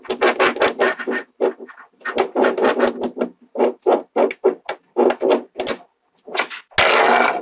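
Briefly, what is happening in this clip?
Small neodymium magnetic balls clicking as they snap onto one another.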